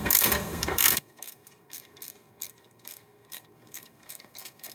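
Hand socket ratchet undoing the upper mounting bolt of a motorcycle rear shock absorber. A few loud rasping ratchet strokes come in the first second, then faint, quick clicks follow about every third of a second.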